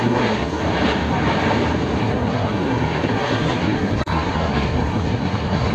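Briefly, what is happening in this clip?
Running noise of a passenger train's LHB coaches on the move: steady rumble of wheels on rails.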